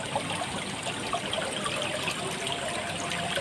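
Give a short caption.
Water of a small, shallow ditch stream flowing and trickling steadily.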